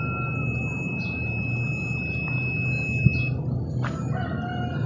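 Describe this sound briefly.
A rooster crowing, with small birds chirping and a steady low hum underneath.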